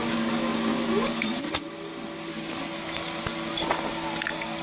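Aerosol can of engine foam cleaner spraying over an engine bay, a steady hiss with scattered sharp clicks and a few short squeaks, over a steady low hum.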